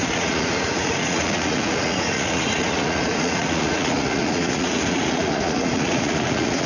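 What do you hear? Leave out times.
Freight train of autorack cars rolling past at a grade crossing: a loud, steady rumble and clatter of steel wheels on the rails, with a thin steady high tone running underneath.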